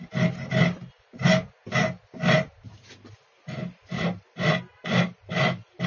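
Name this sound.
file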